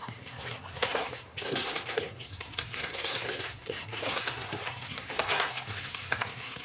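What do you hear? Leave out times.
Tap water running into a stainless steel sink while dishes, a plastic container and a metal pot are rinsed and handled, with repeated clinks and clatter of crockery, cutlery and metal against the sink.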